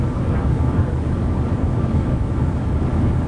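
Steady road noise of a car driving at highway speed, engine and tyres heard as a low rumble from inside the cabin.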